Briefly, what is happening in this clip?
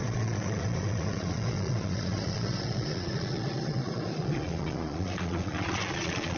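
Shantui SE135 crawler excavator's diesel engine running steadily as it swings and works its bucket while loading a dump truck.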